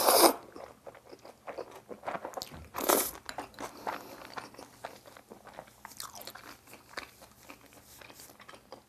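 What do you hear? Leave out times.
A person eating sauced fried chicken and black-bean instant noodles close to the microphone.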